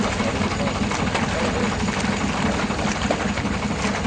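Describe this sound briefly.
Turbulent river whitewater churning and splashing right against the camera, a loud, steady rush of water noise with a low, steady hum underneath.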